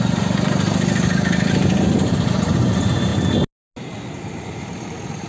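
A small vehicle engine runs close by, loud and steady with a fast even pulse. It cuts off suddenly near the middle, and quieter steady street noise with passing traffic follows.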